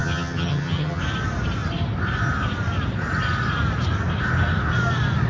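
Birds calling over and over, one call of about half a second after another with a short break about one and a half seconds in, over a steady low rumble.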